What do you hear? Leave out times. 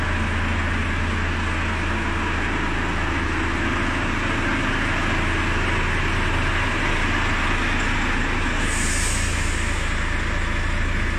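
Volvo FH16 540's 16-litre straight-six diesel engine idling steadily, a deep even rumble.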